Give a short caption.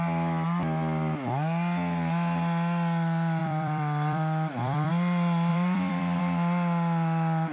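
Small Falcon two-stroke chainsaw running at high revs as it cuts into a tree trunk.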